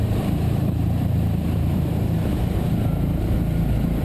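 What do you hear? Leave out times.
Rescue helicopter hovering close overhead: loud, steady rotor and engine noise.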